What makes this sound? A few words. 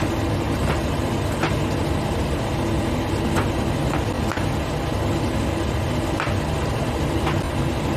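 kitchen knife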